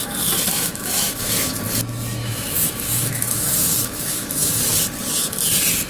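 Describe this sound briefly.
Kitchen knife sawing back and forth through a half-thawed roast beef on a wooden cutting board: a long run of quick rasping strokes as the blade cuts thin slices through the firm, partly frozen meat.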